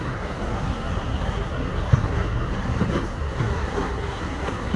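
Wind buffeting the microphone and choppy lake water rushing past the hull of a moving boat, a steady rushing noise over a low rumble.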